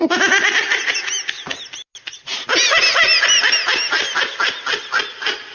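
Hearty laughter in rapid high-pitched bursts, about six a second, pausing briefly about one and a half seconds in before starting up again.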